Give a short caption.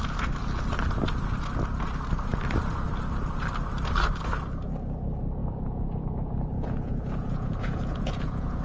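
Footsteps on a wet dirt path in the rain, with a steady low rumble of machinery and traffic and rain noise on the microphone.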